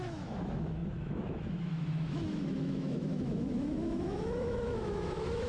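FPV quadcopter's brushless motors and propellers whining. The pitch drops sharply at the start as the throttle is cut for a dive, stays low, then climbs steadily again from about halfway as the throttle comes back up, over low wind rush.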